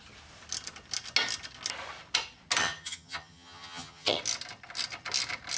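Ratchet wrench with a 7 mm hex bit clicking in short, irregular runs as a brake caliper guide bolt is loosened, starting about a second in.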